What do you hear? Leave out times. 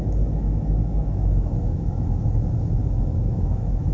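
Car engine idling, heard from inside the cabin.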